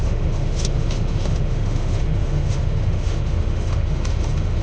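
Steady low rumble of an idling diesel truck engine, with light clicks and flicks of trading cards being handled and flipped through.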